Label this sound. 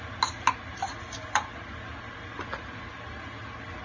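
hand mixer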